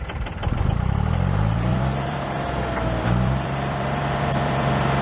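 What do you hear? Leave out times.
A 1981 tractor's engine idling.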